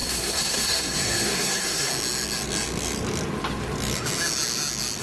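Fishing boat's engine running steadily, with a hiss of wind and water over it.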